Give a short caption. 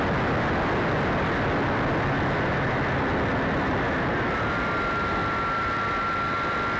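A radio-controlled model airplane's motor and propeller, heard from a camera on board.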